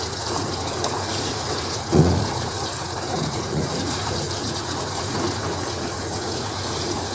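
Sugar syrup boiling in a steel pot, a steady bubbling hiss, with one soft low thump about two seconds in as a chenna ball goes into the syrup.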